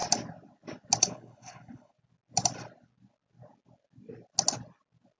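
Computer mouse button clicks, faint and sharp, coming in quick pairs a second or two apart.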